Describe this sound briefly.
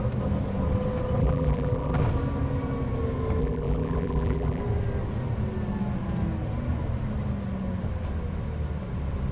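Double-decker bus engine and Voith automatic gearbox heard from the upper deck.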